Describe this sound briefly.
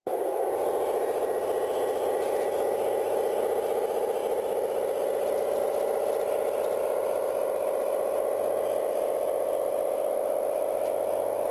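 Garden-scale model diesel locomotive and coaches running past close by.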